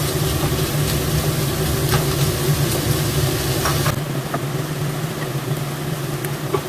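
Diced onion and sliced chicken sausage sizzling in butter in a frying pan, with a few short clicks of the spatula or wooden spoon against the pan. A steady low hum runs underneath.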